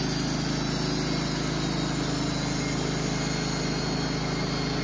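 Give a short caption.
Wood-Mizer LT35 hydraulic portable sawmill running: a steady engine drone.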